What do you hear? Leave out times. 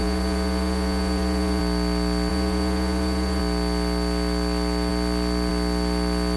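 Steady electrical hum with a thin high-pitched whine and faint hiss, unchanging throughout: line noise on the audio track with no programme sound.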